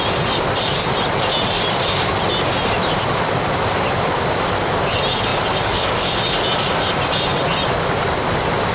南坑一號橋, 埔里鎮成功里 - Birds and Chicken sounds
early morning, Birdsong, Chicken sounds
Zoom H2n MS+XY